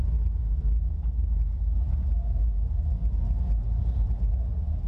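Wind buffeting the microphone of a handheld camera being carried while walking: a steady, loud low rumble.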